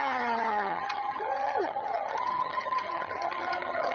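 Several spectators cheering and whooping, their long rising-and-falling calls overlapping, with a few faint claps. The calls thin out toward the end.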